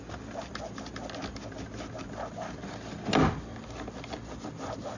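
Cloth rubbed quickly back and forth over the case of an Amiga external floppy drive, a rapid scrubbing rasp, with one loud thump about three seconds in.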